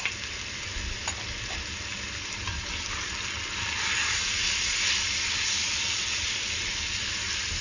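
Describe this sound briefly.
Smoked pork and onion frying in an enamelled cast-iron pot: a soft, steady sizzle with scattered sharp taps of spoons on the pot and a few dull knocks.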